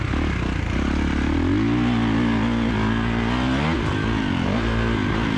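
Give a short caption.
Kawasaki motocross bike's engine revving hard up and down through the gears.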